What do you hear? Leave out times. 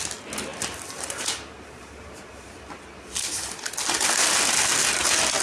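Newspaper rustling and crinkling as sheets and folded paper packets are handled, in irregular bursts.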